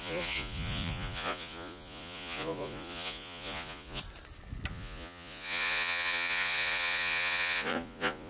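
Clicks and knocks of a TOW anti-tank missile launcher being assembled and connected by hand. Between about five and a half and seven and a half seconds in, a steady high whine sounds, starting and cutting off abruptly.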